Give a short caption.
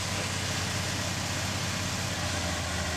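Komatsu D31E-20 crawler dozer's diesel engine running steadily.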